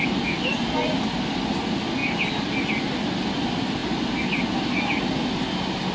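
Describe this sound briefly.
Steady, distant running of a taxiing jet airliner's engines, mixed with the murmur of onlookers' voices and a few short high chirps.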